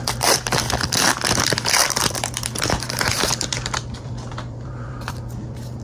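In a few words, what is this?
foil wrapper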